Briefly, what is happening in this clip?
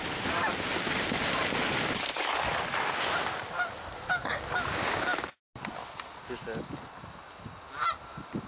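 Canada geese honking in scattered calls over a steady rushing noise.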